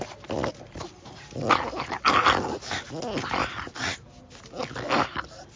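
French bulldog vocalizing in a string of short calls that bend up and down in pitch, loudest in the middle.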